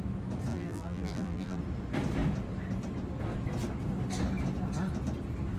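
Electric commuter train running along the track, heard from inside the front car: a steady low hum with wheel rumble and a few short clicks as the wheels pass over the rails.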